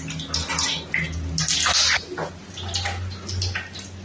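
Thick black soup poured from a metal pot onto a plate in irregular wet splats and glops, with a wooden spoon scooping the meat and leaves out. The loudest splash comes about two seconds in.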